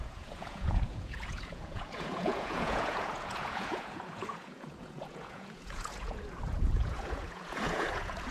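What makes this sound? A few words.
sea waves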